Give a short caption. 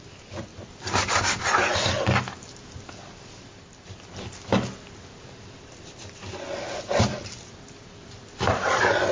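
Chinese cleaver slicing through raw pork neck on a wooden chopping board.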